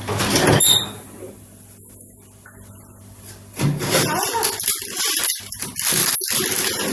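A sharp metallic clack with a brief ring about half a second in, then a quiet gap, then from about halfway a run of clanks and scrapes as a gas cooker's oven door is opened and a metal baking tray is drawn out.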